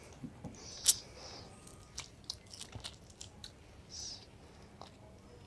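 Ripe mango slices being eaten fast: faint wet chewing, sucking and lip-smacking, with scattered small clicks and a sharper smack about half a second in.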